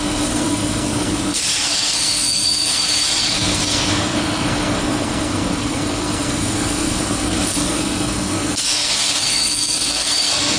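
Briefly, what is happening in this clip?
CNC plasma cutter's Hypertherm torch cutting metal plate.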